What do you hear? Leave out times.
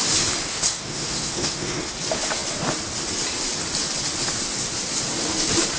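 Woodland ambience: a steady high hiss with scattered faint rustles and small clicks from leaf litter and twigs.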